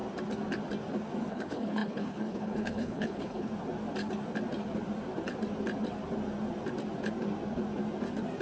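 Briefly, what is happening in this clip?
Video slot machine being played over and over: a steady hum with a long run of short, evenly spaced ticks as the reels spin and stop.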